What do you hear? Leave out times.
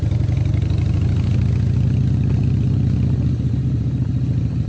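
2002 Harley-Davidson Softail Custom's V-twin engine running.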